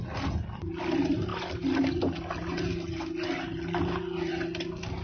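Wet nylon gill net being hauled hand over hand across a boat's gunwale, with dripping water and short knocks against the hull, the sharpest about two seconds in. A steady low engine hum runs beneath it.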